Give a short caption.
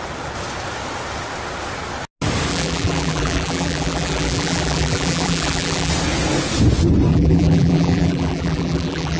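Heavy thunderstorm rain pouring steadily.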